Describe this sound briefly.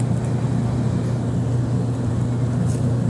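Steady low hum of a running machine or motor.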